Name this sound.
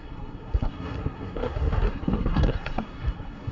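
3D printer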